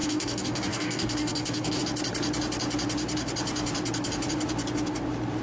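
A paper stump (blending stump) scrubbed rapidly back and forth on charcoal-covered drawing paper, laying in a dark cast shadow. The fast, even scratchy strokes stop about five seconds in.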